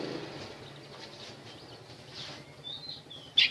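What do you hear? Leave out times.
Oriental magpie-robin calling: a series of short, sharp high chirps and a few brief rapid chattering phrases with pauses between them.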